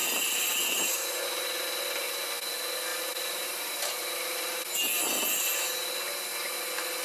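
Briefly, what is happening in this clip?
Table-mounted circular saw running and cutting 12 mm plywood.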